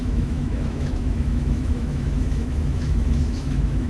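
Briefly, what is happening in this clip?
Steady low room rumble with a faint, even hum: the background noise of a quiet computer lab.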